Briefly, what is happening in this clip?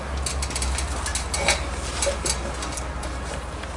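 Light clicks and knocks of boots and hands on the rungs of an aluminium ladder as a man climbs down it, over a steady low rumble.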